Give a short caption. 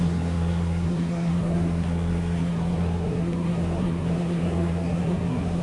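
Cessna 152's four-cylinder Lycoming engine and propeller running steadily at full takeoff power, heard from inside the cabin through the takeoff roll and climb-out.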